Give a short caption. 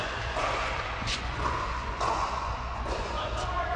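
Pickleball paddles hitting the ball in a quick exchange at the net.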